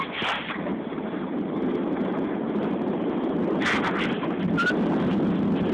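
Wind buffeting the microphone: a loud, steady rumbling rush, with a sharper gust about four seconds in.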